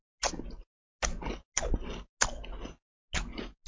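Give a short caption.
Close-miked chewing of a mouthful of CinnaGraham Toast Crunch cereal in milk: about eight short crunching chews, each cut off sharply by a moment of silence.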